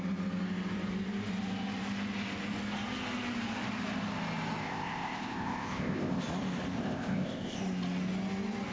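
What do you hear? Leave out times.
Several classic Mini racing cars' four-cylinder engines running hard through a corner, the engine notes rising and falling as they lift off and accelerate.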